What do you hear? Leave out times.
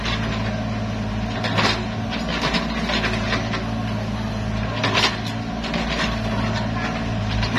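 Mini excavator's diesel engine running steadily, its note swelling and easing as the hydraulics take load while it digs.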